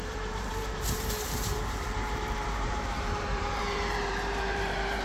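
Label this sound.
car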